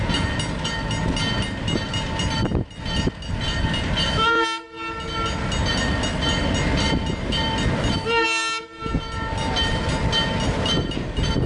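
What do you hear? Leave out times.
Diesel locomotive air horn sounding the grade-crossing signal, long, long, short, long, over the steady running of an approaching consist of Chicago & North Western diesels led by an Alco RSD5.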